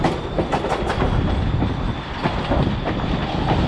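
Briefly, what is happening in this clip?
Steam excursion train's passenger coach rolling along the rails: a steady running rumble with rapid clicking of the wheels over the track.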